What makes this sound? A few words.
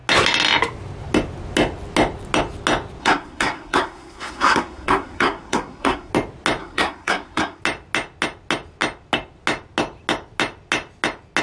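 hammer on anvil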